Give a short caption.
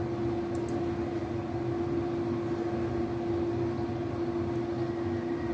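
Steady electrical and mechanical hum from a DIY pick-and-place machine standing still, a constant mid-pitched tone over low noise.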